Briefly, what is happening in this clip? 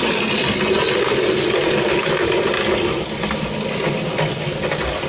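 OO gauge model locomotive and brake van running along the track.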